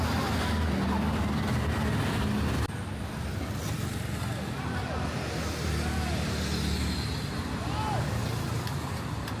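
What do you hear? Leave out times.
Traffic noise on a busy street.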